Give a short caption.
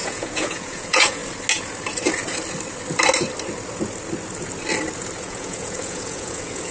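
Metal ladle stirring lentils and spices in a pressure cooker, knocking and scraping against the pot in irregular clinks, over a steady faint sizzle of the dal roasting on low flame.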